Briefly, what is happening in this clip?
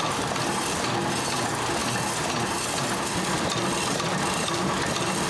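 Screw-making machines running in a steady, dense metallic clatter of rapid clicks, with the clink of small steel screws knocking together.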